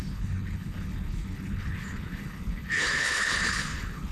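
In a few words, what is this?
whispering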